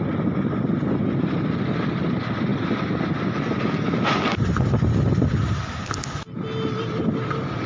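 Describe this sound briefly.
Steady rushing wind and road noise of a car driving along, picked up by a phone held outside the window.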